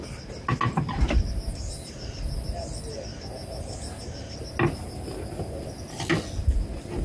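Crickets chirping in a steady pulsing trill, with a few sharp clicks of chopsticks and tableware, the loudest about a second in.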